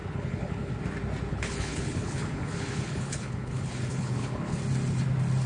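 Steady low mechanical hum throughout, with a few sharp metallic clicks of a screwdriver and pliers working at the motor's terminal screws, two of them about two seconds and three seconds in.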